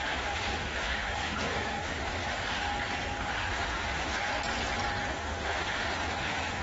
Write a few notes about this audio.
Although very sunny in this period the weather stayed cold and today it even snowed gently for a short time. The flakes immediately melted on touching the roof and the water dripped rhythmically down the building knocking into the metal window sills on the way. This is the main sound. The building was partially renovated two years ago and all the stone sills were covered with galvanised zinc. It's made quite difference to the soundscape of the Hinterhof when it rains (or snows). The continuous tone is made by the heating system and is the local soundmark that plays often but quite unpredictably.